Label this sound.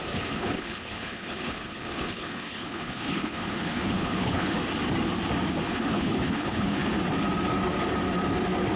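electric locomotive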